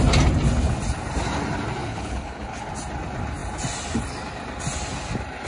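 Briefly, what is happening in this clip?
Hino 700 8x4 tipper truck's diesel engine running as the truck drives slowly past.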